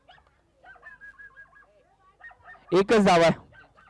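A man's loud, distorted shout about three seconds in, a short sustained call over a commentary microphone, with faint chirping and quiet background voices before it.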